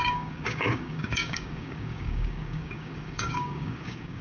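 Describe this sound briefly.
Hands squishing, pressing and stretching a green glitter slime, giving irregular sticky clicks, pops and crackles.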